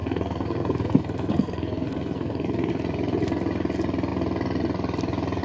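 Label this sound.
boat engine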